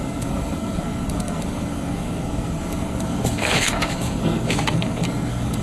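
Steady electrical hum with scattered light clicks of a computer being operated, and a short clatter of clicks about three and a half seconds in.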